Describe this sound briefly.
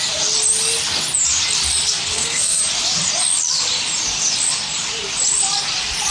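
A large flock of small birds chirping continuously, many short calls overlapping at once.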